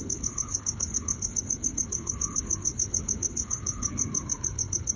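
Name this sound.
cricket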